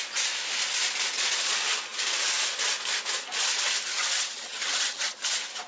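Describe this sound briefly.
Aluminium foil crinkling and rustling in irregular crackles as it is pressed down over a pot of biryani, sealing it for dum cooking.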